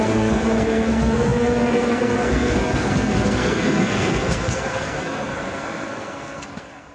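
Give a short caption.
ET2 DC electric multiple unit pulling away from a platform, its wheels rumbling over the rails and its traction drive whining, the whine climbing in pitch as the train gathers speed.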